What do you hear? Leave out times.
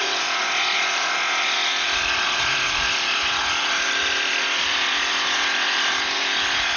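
Electric sheep-shearing handpiece running steadily with a constant whine as it cuts the fleece off a sheep.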